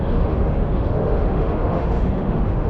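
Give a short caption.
Steady rumble of a bicycle ride: wind buffeting the microphone and tyres rolling on the path.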